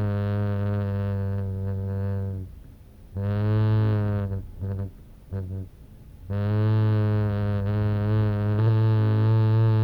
Dumfries, UK - whistling window seal ...
whistling window seal ... in double glazing unit ... olympus ls14 integral mics on mini-tripod ...
Alba / Scotland, United Kingdom, February 2022